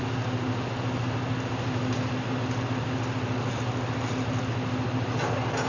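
Steady hum and rush of commercial kitchen ventilation: exhaust-hood fans running over the cooking range. A few knocks and clatter of pans and utensils come in near the end.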